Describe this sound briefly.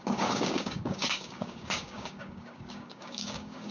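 Taped cardboard box being opened by hand: scissors working at the packing tape, tape tearing and cardboard flaps being handled.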